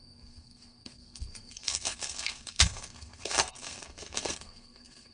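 A foil trading-card pack being torn open and its wrapper crinkled, in crackly bursts starting about two seconds in and dying away near the end, with a single thump near the middle.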